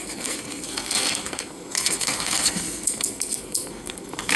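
Clear plastic quail-egg tray crinkling and crackling in the hand, a run of irregular sharp plastic crackles and clicks.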